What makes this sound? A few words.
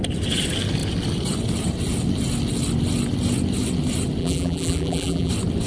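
fishing reel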